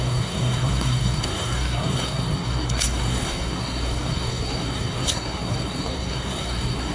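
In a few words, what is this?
ambience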